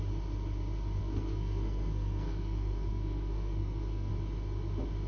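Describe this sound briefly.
Steady low rumble and hum of a railway passenger coach's onboard machinery running, with a faint steady high tone over it and a few faint clicks.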